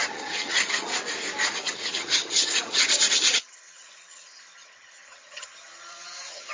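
Sandpaper rubbed by hand over a small bamboo rod section, scratchy rhythmic strokes about three a second. It stops abruptly about three and a half seconds in, leaving a faint high squeak near the end.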